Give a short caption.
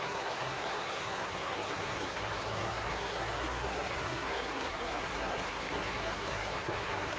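Creek water flowing and splashing over stones: a steady, even rush.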